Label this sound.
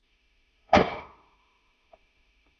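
airsoft rifle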